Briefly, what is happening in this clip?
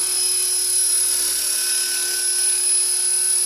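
Radio-controlled model helicopter's motor and rotor running steadily as it hovers and climbs, a continuous high whine over a hiss.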